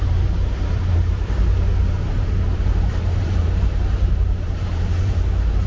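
Cabin cruiser underway on calm water: the steady low drone of its engine, with wind and water noise on the microphone.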